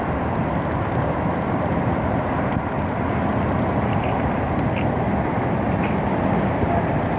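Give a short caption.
Steady wind rushing over the microphone, with a couple of brief faint clicks.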